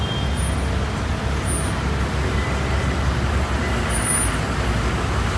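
Street traffic: a steady, low rumble of vehicles passing on a city street.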